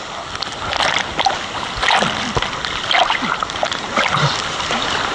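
Water splashing and sloshing right at the camera, in irregular bursts.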